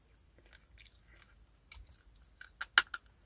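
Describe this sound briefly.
Teeth biting into and crunching a hard, grooved edible slate clay bar.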